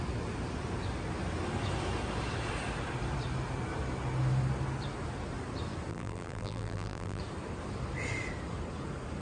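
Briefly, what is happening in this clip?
Steady city traffic noise, a continuous low rumble.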